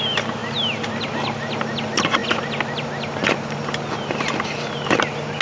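A songbird singing a series of short whistles that slide downward in pitch, over a faint steady low hum. Several sharp clicks come in between, the loudest near the end.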